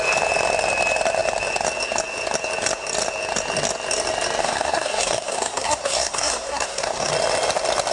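Electric hand beater switching on with a quick rising whine, then running steadily with many small clicks, beating eggs into creamed butter.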